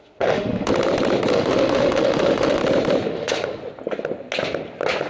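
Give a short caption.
Small-arms gunfire.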